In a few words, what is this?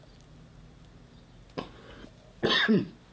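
cough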